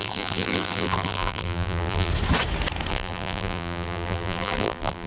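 Hard plastic crunching and cracking as a car tyre crushes a plastic toy. After about two seconds the crackle gives way to the low rumble of the car, with a few sharp snaps near the end.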